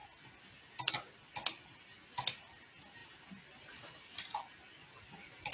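A few scattered clicks of a computer mouse over near silence, with a quick double click near the end.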